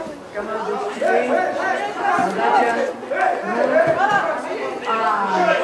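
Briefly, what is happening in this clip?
Many overlapping voices of players and onlookers talking and calling out at once during a small-sided football game.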